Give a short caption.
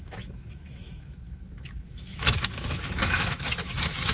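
Eating sounds at a mukbang microphone: a few soft clicks.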